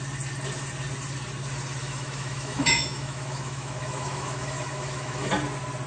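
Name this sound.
dishes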